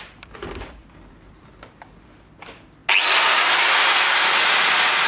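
A few light handling knocks and rustles, then about three seconds in an angle grinder switches on with a brief rising whine and runs steadily, its flap disc skimming the edge of a metal faceplate flush with the wheel hub.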